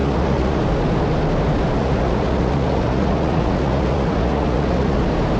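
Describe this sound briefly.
Steady rush of a waterfall pouring over and around a hanging turbine.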